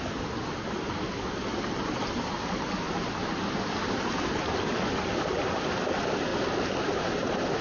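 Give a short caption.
Fast mountain stream rushing over boulders in white-water rapids.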